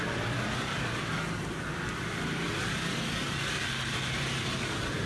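Nissan Patrol SUV's engine running steadily under load as it crawls up a steep grassy slope, swelling slightly about three and a half seconds in.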